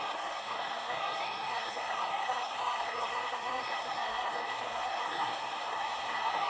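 Handheld heat gun blowing steadily, a constant rushing hiss of hot air played over the vinyl wrap on the boat's hull to soften it as it is worked down.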